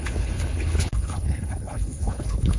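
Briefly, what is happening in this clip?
A Samoyed making dog sounds close to the microphone, over a heavy, steady wind rumble on the microphone.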